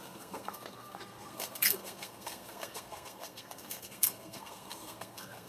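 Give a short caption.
Soft, crisp crackling and crunching of hollow fried pani puri shells being cracked open with fingers and bitten, with a few sharper cracks.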